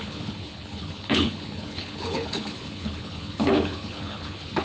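Metal tongs lifting charcoal off a gas burner and setting the pieces into a small steel bowl: two knocks, about a second in and near the end, the second louder, with a few lighter clicks.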